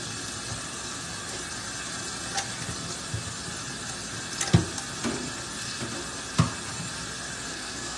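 Kitchen tap running into a stainless-steel sink while small puppy bowls are rinsed under it. A few knocks as the bowls are handled, the loudest a little past halfway.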